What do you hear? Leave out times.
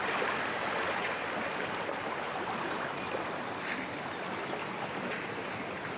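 Shallow river running over rocks.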